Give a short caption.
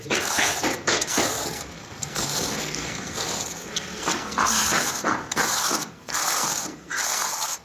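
Steel trowel scraping and spreading cement mortar on a masonry wall in irregular strokes.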